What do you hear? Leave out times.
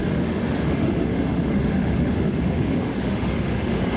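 Freight train of open gondola wagons rolling past at speed: a steady rumble of steel wheels on rail, with the clickety-clack of wheels crossing rail joints.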